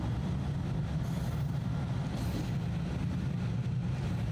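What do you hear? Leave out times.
Inside a KiHa 38/KiHa 37 diesel railcar on the move: a steady low drone from the running diesel engine under a continuous rumble of wheels on rail.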